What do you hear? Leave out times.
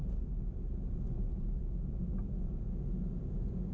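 A car driving on an asphalt road, giving a steady low rumble of engine and tyres that holds an even level throughout.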